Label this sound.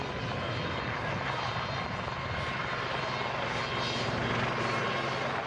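helicopter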